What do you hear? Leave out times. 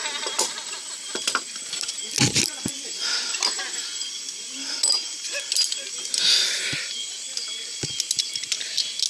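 Climbing-harness carabiners and clips clinking and knocking against the safety rope, cable and wooden log rungs of a ropes-course obstacle: a scattered series of sharp clicks and knocks.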